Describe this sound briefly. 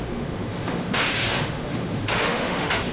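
Wet dough pieces being set down on a silicone-lined metal baking tray, with a handful of short knocks and thuds as the hands and dough meet the tray. A steady low hum sits underneath.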